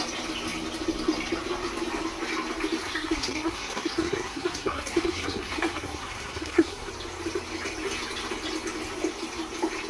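Aquarium water trickling and splashing steadily, with scattered small drip-like ticks and one sharper tick about two-thirds of the way through.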